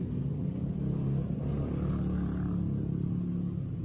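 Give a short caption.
Motor-vehicle engines, most likely motorbikes, running and revving past, their pitch rising and falling. Beneath them is a faint sizzle of bananas frying in oil in a wok.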